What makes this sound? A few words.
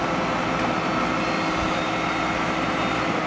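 excavator engine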